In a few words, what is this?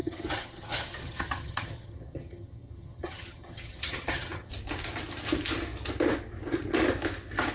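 handling noise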